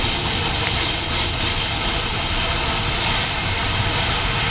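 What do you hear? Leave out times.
Steady rush of wind over the microphone of a camera on an inline-four sportbike riding at speed, with the engine running underneath.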